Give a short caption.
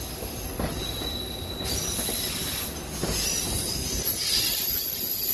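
White Pass & Yukon Route narrow-gauge passenger train rolling downgrade, heard from the side of a car: a steady rumble of wheels on rail with scattered knocks over the joints.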